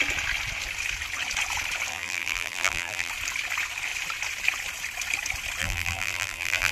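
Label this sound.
pouring water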